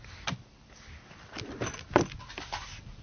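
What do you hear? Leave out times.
A cat getting up off a cardboard scratching pad and moving about: scattered light taps and clicks.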